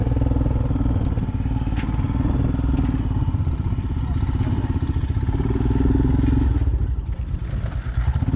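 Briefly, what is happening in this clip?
Royal Enfield Himalayan's single-cylinder engine pulling at low speed through deep mud, the throttle opening and easing several times.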